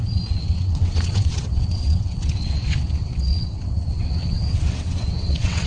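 Insects singing in a steady, high, continuous trill over a low rumble, with a few soft clicks about a second in and again near the end.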